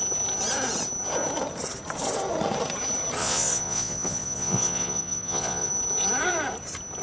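Electric motor of an RC rock crawler whining as the throttle is worked, rising and falling in pitch about six seconds in, over a steady high-pitched whine.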